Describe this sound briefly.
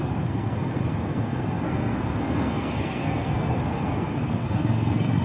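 Street traffic of motor scooters and cars passing, a steady low rumble.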